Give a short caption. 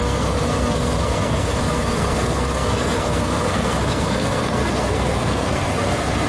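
Case IH 8260 Axial-Flow combine running steadily: a constant heavy engine drone with steady tones over it.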